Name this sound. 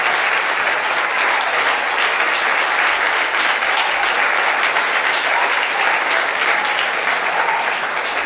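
applause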